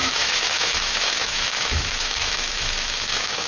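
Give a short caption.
Kelp and daylily buds sizzling in hot oil in a nonstick frying pan, with scattered small crackles.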